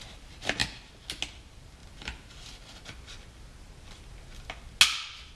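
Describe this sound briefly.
Sharp plastic clicks and snaps, about a dozen at irregular intervals, as a screwdriver and putty knife pry the clipped-on top vent cover off a Shoei Neotec modular helmet's shell.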